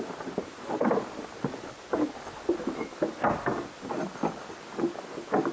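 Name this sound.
footsteps on ladder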